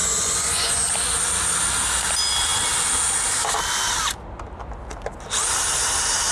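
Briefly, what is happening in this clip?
Cordless drill-driver running, backing screws out of a wooden concrete form. It gives a short blip.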